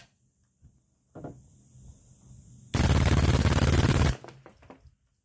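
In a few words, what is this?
machine gun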